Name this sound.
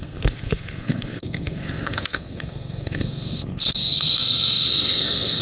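insects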